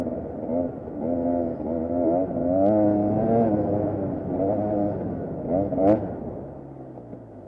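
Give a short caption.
KTM 250 EXC two-stroke enduro motorcycle engine revving up and down as it is ridden over rough dirt trail. The pitch repeatedly climbs and drops with the throttle.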